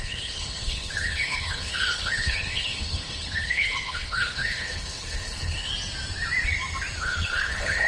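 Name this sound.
birds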